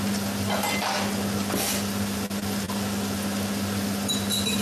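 A kitchen knife cutting the rind off a block of parmesan on a cutting board: two short scraping strokes about one and two seconds in, then a few light metallic clinks near the end, over a steady low hum.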